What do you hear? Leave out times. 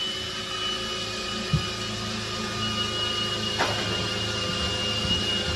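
A motor-driven machine running steadily with a constant high whine over a low hum.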